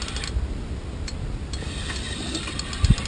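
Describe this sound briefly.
Fishing reel ticking faintly in quick runs of clicks while a fish is played on a bent light rod.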